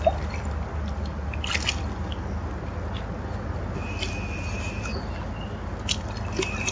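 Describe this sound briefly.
Lake water splashing and dripping as a large mirror carp is lifted from a floating retention cradle and held in the shallows for release: a handful of short splashes.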